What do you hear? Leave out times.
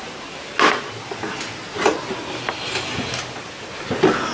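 Plastic headlight lens being prised off its housing by hand, the sealant softened by heat: a string of about eight irregular sharp clicks and snaps.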